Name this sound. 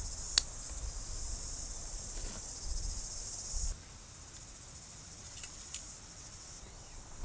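insects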